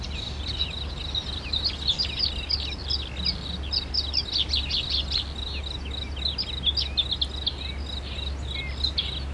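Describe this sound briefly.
Birds chirping in a steady stream of short, quick calls that slide down in pitch, over a steady high-pitched whine and a low hum.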